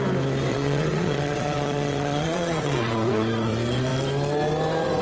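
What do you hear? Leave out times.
Motorcycle engines running on a steady throttle during wheelies.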